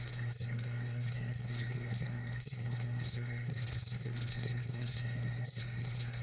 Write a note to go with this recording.
Pet Crickets for my pet frogs floating on an island above my carnivorous pet fish